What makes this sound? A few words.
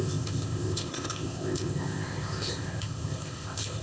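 eating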